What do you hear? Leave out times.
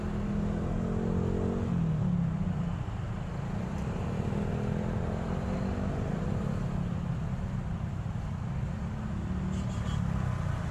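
Heavy, slow city traffic heard from a moving motorcycle: a steady mix of engines and road noise.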